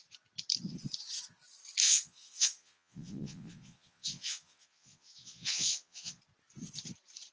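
Hands taking apart a mold assembly: scattered light knocks and bumps mixed with brief scraping and rustling, coming in irregular spurts with short pauses between.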